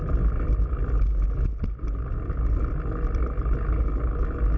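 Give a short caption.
Steady wind rush and rumble from riding a bicycle, heard on a bike-mounted GoPro Hero3's microphone, heaviest in the deep low end.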